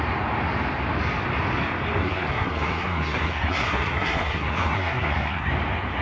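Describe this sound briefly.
Freight cars rolling past on steel rails: a steady rumble of wheels on track, with faint scattered clicks and rattles.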